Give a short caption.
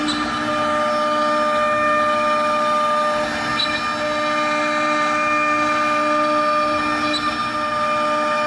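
CNC router's high-speed Azanelli spindle whining steadily as a 12 mm ball-nose bit mills a relief into pine, with the hiss of the cut underneath.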